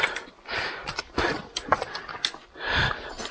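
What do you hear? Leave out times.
A hiker breathing hard on a steep rocky climb.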